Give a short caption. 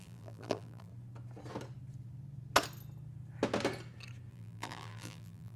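Steel transmission internals clinking and knocking as the planetary gear set and related parts are lifted out of a TH350 case by hand.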